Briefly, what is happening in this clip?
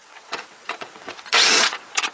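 Makita cordless driver spinning in several short bursts as it backs out the screws of a fuel pump access cover, with scattered clicks and taps between the bursts.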